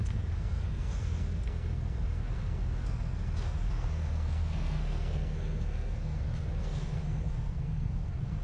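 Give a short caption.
Street ambience with a steady low rumble.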